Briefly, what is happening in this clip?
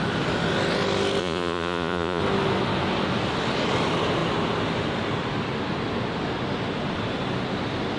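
A car passing on a wet street.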